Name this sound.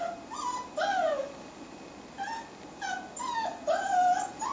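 puppy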